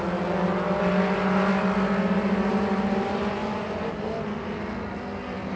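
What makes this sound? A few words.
race car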